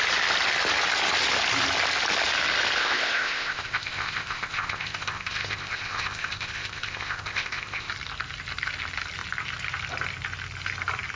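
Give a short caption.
Smoked chicken wings deep-frying in hot oil in a pan on a griddle.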